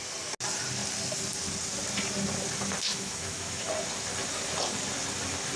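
Batter-coated potato strips deep-frying in hot oil in an aluminium frying pan: a steady sizzle that cuts out for an instant under a second in, with a couple of faint ticks later on.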